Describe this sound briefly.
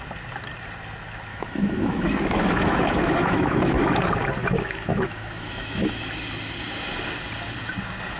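A diver breathing underwater through a regulator: a hiss of inhalation.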